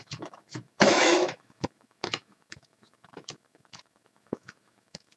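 Trading cards and their plastic packaging being handled: scattered light clicks and rustles, with one louder half-second rustle about a second in.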